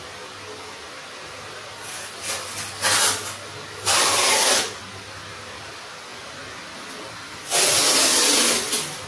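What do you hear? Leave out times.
Masking tape being pulled off the roll in short hissing, rasping strips and pressed down onto a painted wall.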